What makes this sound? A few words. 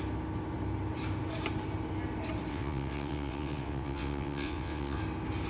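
hum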